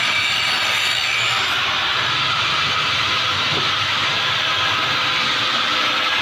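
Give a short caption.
Electric angle grinder grinding a steel tube frame, a steady harsh grinding hiss.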